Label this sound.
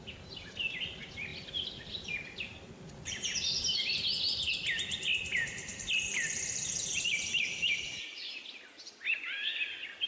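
birds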